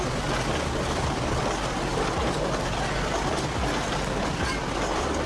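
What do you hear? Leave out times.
Narrow-gauge Durango & Silverton passenger coaches rolling past close by, a steady rumble of wheels on the rails.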